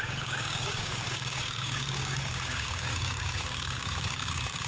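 Baitcasting reel being cranked steadily, its gears giving a continuous low whir as the line is retrieved.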